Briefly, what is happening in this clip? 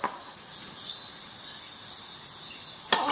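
Tennis rally.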